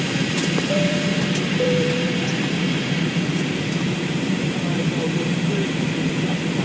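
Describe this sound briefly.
Steady cabin noise inside an Airbus A320 on approach, a constant low rumble of the jet engines and airflow with no change in pitch.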